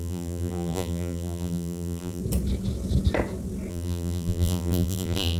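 Metal knitting needles clicking and tapping against each other now and then as stitches are knitted, with a cluster of clicks near the end, over a faint low hum.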